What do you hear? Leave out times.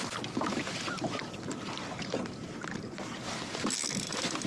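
Water lapping against a kayak hull, with scattered clicks and knocks from a spinning rod and reel being worked against a hooked fish.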